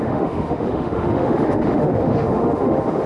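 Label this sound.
crowd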